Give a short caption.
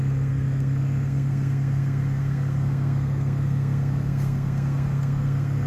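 Pickup truck's engine and road noise heard from inside the cab while cruising at a steady speed: a loud, steady low drone.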